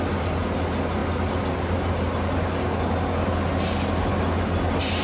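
Diesel engine of a barge-unloading material handler with a clamshell grab, running with a steady low drone. Two short hisses come about three and a half and four and a half seconds in.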